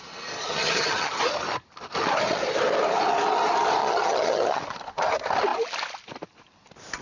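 Nero 130 mm hand ice auger with semicircular blades being cranked down through wet ice: a steady scraping grind that breaks off for a moment about one and a half seconds in, runs on steadily, then turns to a few scattered scrapes and knocks before stopping.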